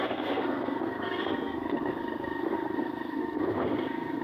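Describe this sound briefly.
Motorcycle engine running steadily at cruising speed, heard from the pillion seat as the bike rides along a road.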